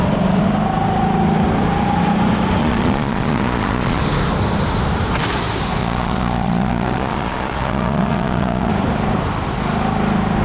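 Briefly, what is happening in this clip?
Go-kart running flat out on an indoor track, heard from onboard: the motor's whine rises and falls in pitch as the kart accelerates out of corners and lifts into them.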